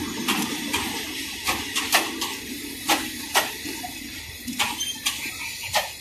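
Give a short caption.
Passenger coaches rolling slowly past on the track.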